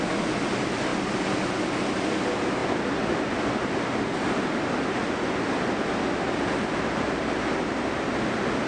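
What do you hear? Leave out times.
Subway train noise.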